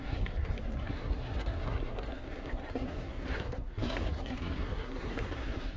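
Wind buffeting the handlebar-mounted action camera's microphone while a mountain bike rolls over a dirt trail, with tyre noise and the bike rattling over bumps. The sound cuts out briefly about three and a half seconds in.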